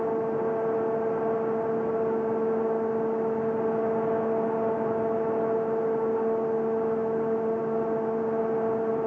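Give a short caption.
Steady machinery drone on a train ferry's rail deck, holding several unchanging tones.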